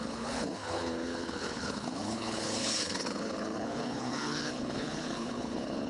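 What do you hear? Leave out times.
Yamaha YZ125 two-stroke single-cylinder dirt bike engine heard on board while riding a trail, revving up and dropping back again and again as the rider throttles and shifts.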